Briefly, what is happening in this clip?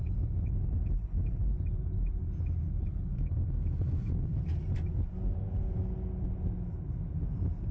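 Steady low rumble of a car driving, heard from inside the cabin with the ventilation fans running.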